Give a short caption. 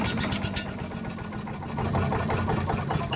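Small single-cylinder engine of a walk-behind leaf vacuum and mulcher catching after a pull start.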